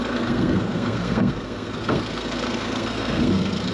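Camper van engine idling steadily, with three sharp clicks or taps over it.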